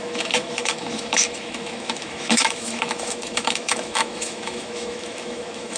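Scattered light clicks and taps of knife handle scales and pins being fitted onto a blade's tang and set down on a steel workbench during glue-up, the sharpest about two and a half seconds in. A faint steady hum runs underneath.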